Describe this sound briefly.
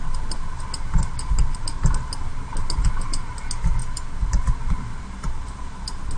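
Scattered clicks and soft knocks of a computer mouse and keyboard as sculpt-brush strokes are painted and the Shift and Ctrl keys are pressed, over a faint steady hum.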